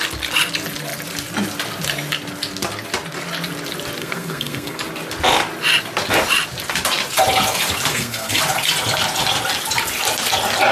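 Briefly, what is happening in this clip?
Appenzeller Sennenhund puppies eating dry kibble from a shared plastic tray.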